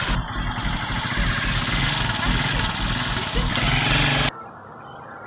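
Loud outdoor street noise with a motor vehicle running close by, which cuts off suddenly about four seconds in to a quiet room.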